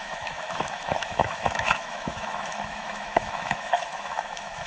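Underwater sound picked up by a camera in its housing: a steady hiss with scattered, irregular clicks and knocks.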